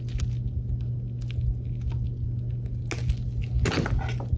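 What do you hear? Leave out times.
Small clicks, snips and scraping of hand work as a temporary tie strap is cut away from a steering rack bellows.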